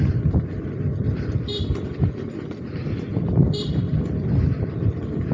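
Steady low rumble of an electric unicycle ride on a gravel path beside a highway, mixed with road traffic. Two brief high-pitched chirps come about one and a half and three and a half seconds in.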